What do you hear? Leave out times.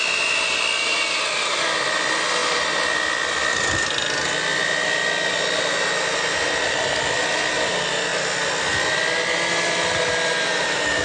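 Electric hand mixer running with its beaters in thick cream soap paste: a steady motor whine that dips and wavers in pitch as the load changes.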